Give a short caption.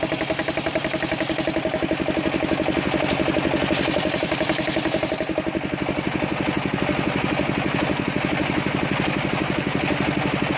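Homemade engine-driven circular sawmill ripping a coconut log lengthwise: the engine runs steadily with a fast, even knocking beat under the sound of the blade cutting the wood.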